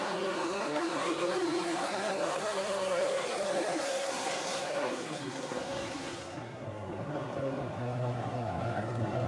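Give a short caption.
Pro stock mini truck pulling engines running at full throttle under the load of a weight sled.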